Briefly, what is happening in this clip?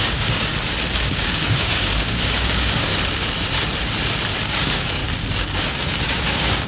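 Heavy rain beating on a car's roof and windows, heard inside the cabin as a dense, steady patter, with one sharper knock late on.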